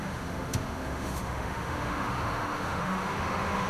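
Car and traffic noise picked up by a small recorder held out of a car window: a low engine hum under a steady road-noise hiss that builds gradually toward the end, with one brief click near the start.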